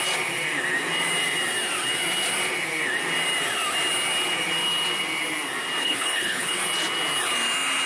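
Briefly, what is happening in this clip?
Hoover Blade+ cordless stick vacuum running on carpet: a steady high motor whine.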